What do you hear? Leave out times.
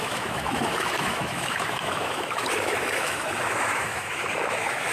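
Steady rushing outdoor noise.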